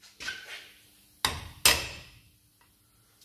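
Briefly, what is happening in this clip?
Hammer blows on metal: a heavy hammer driving a drift or screwdriver at the front hub of a Range Rover Classic. About a dozen sharp strikes come at irregular intervals, some in quick pairs, each ringing briefly.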